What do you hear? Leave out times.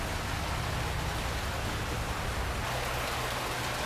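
Steady rush and splash of water in a large fish pond, kept flowing by a pump that runs around the clock, with a low steady hum underneath.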